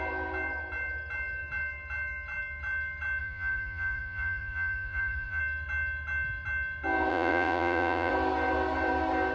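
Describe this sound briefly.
A grade-crossing warning bell rings rapidly and steadily while the approaching lead Union Pacific GE freight locomotive sounds its horn for the crossing.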